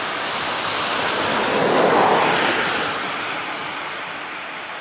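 Steady rush of river water, with a vehicle passing by: a swell that builds to its loudest about two seconds in and fades away over the next two seconds.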